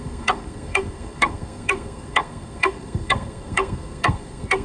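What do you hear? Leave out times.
Clock ticking.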